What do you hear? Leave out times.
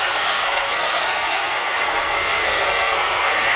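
Boeing 747-400's four turbofan engines running at taxi power: a steady jet noise with a constant high whine over it.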